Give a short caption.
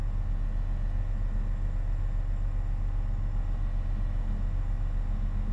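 Steady drone of a SportCruiser light sport aircraft's engine and propeller running at constant power in flight, heard from inside the cockpit.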